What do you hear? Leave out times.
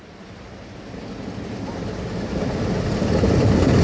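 Heritage railway passenger trains passing the lineside.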